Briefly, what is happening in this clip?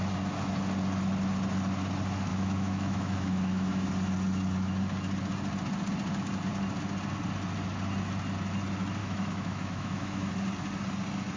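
Kubota combine harvester's diesel engine running steadily with a deep hum while it cuts and threshes rice.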